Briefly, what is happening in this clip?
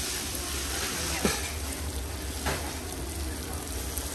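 Sechiyaki, yakisoba bound with egg, sizzling steadily on a hot iron teppan griddle, its sauce and oil bubbling around the edges, with a few faint clicks.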